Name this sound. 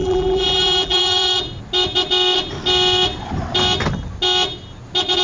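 car horn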